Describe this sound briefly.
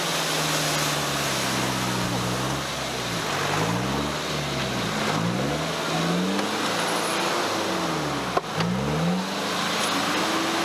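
Jeep Cherokee engine revving up and falling back again and again as it is driven through deep mud and water off-road.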